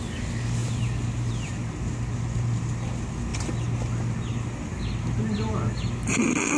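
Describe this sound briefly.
Steady low hum over faint outdoor background.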